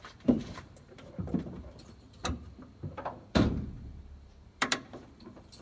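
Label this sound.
knocks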